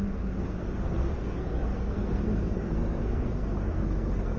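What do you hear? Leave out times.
Suzuki Hayabusa's inline-four engine running under way.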